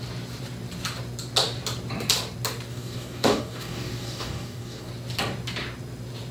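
A handful of light taps and scuffs, the loudest about three and a half seconds in, as a small dog steps onto a towel mat and sits down on it.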